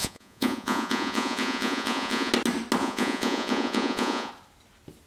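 Hammer tapping an M8 hex nut into its hex socket in a 3D-printed plastic fidget spinner, pressing it in flush: a run of quick, even blows, about four a second, stopping about four seconds in.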